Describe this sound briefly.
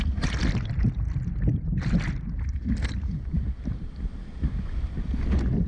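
Whitewater rushing and splashing around a kayak running a steep rapid, heard close up through a helmet camera's housing with a low rumble from wind and water on the microphone.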